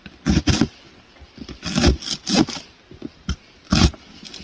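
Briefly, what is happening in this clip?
Knife slicing garlic cloves on a small plastic cutting board.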